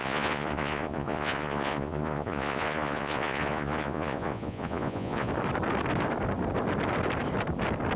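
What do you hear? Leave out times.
Storm wind buffeting the microphone over rough sea surf breaking against breakwater rocks.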